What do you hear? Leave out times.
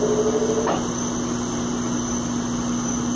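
Electrolux LT12F top-load washing machine spinning up in its spin cycle.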